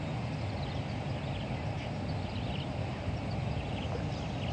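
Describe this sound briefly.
Steady outdoor background noise.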